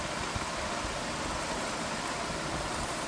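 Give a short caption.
Steady background noise, an even hiss and hum with no clear pitch.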